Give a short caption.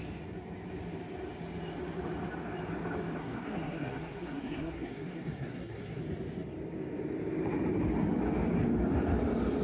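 Randen (Keifuku Electric Railroad) tram cars running past on the track, in several separate passes.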